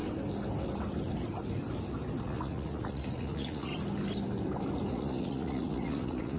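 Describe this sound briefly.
Steady high-pitched insect chorus, like crickets, over a faint low rumble.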